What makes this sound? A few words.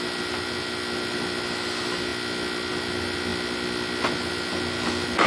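mains hum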